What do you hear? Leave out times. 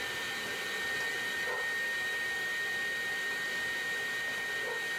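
Vacuum motor switched on, spinning up into a loud, steady high whine.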